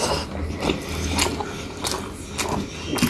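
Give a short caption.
A person eating rice by hand and chewing, with many small sharp clicks from the mouth scattered throughout. Fingers mix rice on a plate between bites.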